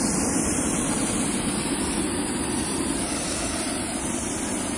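Hot-air balloon's propane burner firing in one long, loud, steady blast, heating the air in the envelope.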